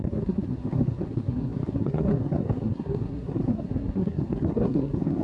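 Wind buffeting the microphone over the Harley-Davidson Electra Glide's V-twin engine running at road speed on the highway.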